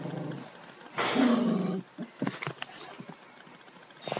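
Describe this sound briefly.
Dog growling: a run of low growls.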